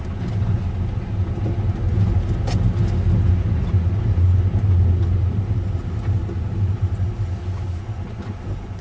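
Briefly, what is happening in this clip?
A car driving, heard from inside the cabin.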